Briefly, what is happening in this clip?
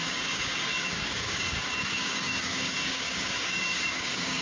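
WhiteKnightTwo mothership's four Pratt & Whitney Canada PW308A turbofan jet engines running at taxi power as it rolls past: a steady jet rush with several high, steady whining tones.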